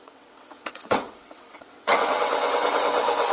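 A knock about a second in, then an electric mixer switches on about two seconds in and runs steadily on low speed, mixing cookie dough as flour is added.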